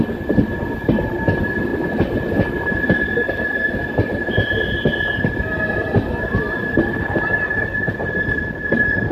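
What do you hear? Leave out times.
Train wheels clattering over the rail joints in a dense run of knocks.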